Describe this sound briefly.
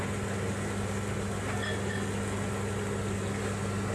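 A steady low machine hum that holds the same pitch and level throughout, with a couple of faint clicks.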